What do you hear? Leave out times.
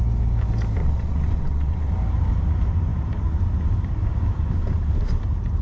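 Car driving slowly through city streets, heard from inside the cabin.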